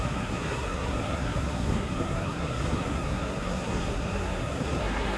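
Steady low rumble of an Arleigh Burke-class destroyer's machinery, with wind on the microphone and a faint steady whine over it.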